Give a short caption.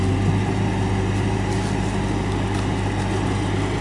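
Bobcat skid steer's diesel engine running steadily as it pulls a felled log on a tow strap.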